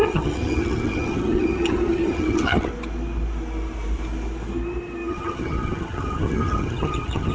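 Volvo excavator's diesel engine and hydraulics running steadily as the arm and bucket move, heard from inside the cab, with a couple of short knocks about half a second and two and a half seconds in. It grows a little louder near the end.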